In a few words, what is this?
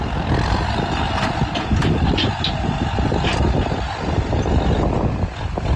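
excavator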